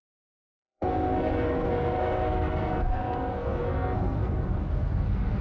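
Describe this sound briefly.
Diesel freight locomotive's air horn sounding a long, steady multi-note chord over the rumble of the engines and train, blown for a road grade crossing.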